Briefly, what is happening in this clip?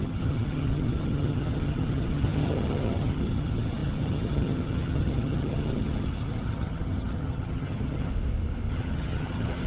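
Jet ski running at speed.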